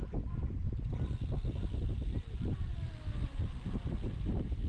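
Wind rumbling on the microphone of a moving bicycle rider, with a run of knocks and rattles.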